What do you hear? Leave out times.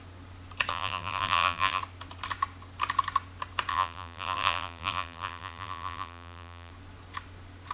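Typing on a computer keyboard.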